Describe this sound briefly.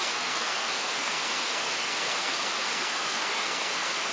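Steady rain falling in an even hiss, with no thunder.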